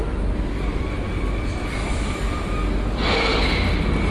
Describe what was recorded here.
21.10.2008 15:30: rotierende Werbeplakate im U-Bahnhof Hermannplatz. advertisement posters rotating